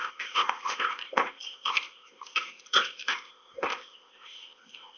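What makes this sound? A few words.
chewing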